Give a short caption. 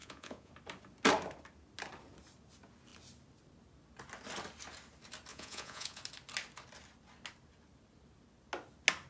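Kitchen handling noises: rustling and crinkling, with scattered sharp clicks and knocks, coming in irregular bursts with short pauses between.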